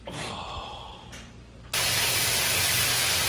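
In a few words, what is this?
frying food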